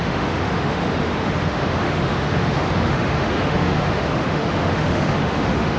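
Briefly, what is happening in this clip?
Steady rush of sea waves and wind, swelling and easing slightly, with a low steady hum underneath.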